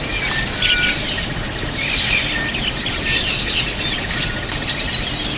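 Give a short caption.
Many wild birds chirping and calling, short overlapping chirps throughout, over a steady low background noise.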